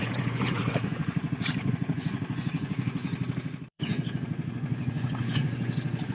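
Small single-cylinder diesel engine driving an irrigation water pump, running steadily with a rapid, even thudding beat. The sound breaks off for an instant about four seconds in.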